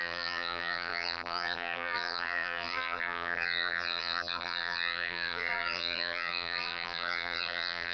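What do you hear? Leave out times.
Many caged songbirds singing at once, a dense, unbroken chorus of quick chirps, trills and whistles.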